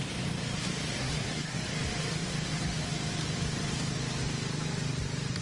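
A steady mechanical drone, like a motor running, with a low hum under a wide hiss.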